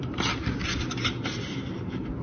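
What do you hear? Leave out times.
Hard plastic snap-kit model ship parts being pressed together by hand: fingers rubbing and pushing on the plastic, with scattered small clicks and creaks as the deck is forced into the hull.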